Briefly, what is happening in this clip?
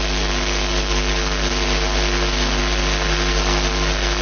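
Steady electrical mains hum with hiss from a stage sound system with its handheld microphones live, unchanging throughout.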